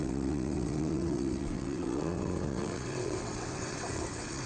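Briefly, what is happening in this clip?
Quad bike engine running as the quad is ridden along, its pitch wavering up and down with the throttle.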